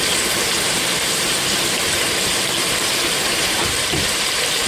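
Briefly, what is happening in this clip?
Chicken frying in a pot with tomato paste and pulao masala (the bhuna stage of chicken pulao), a steady sizzle.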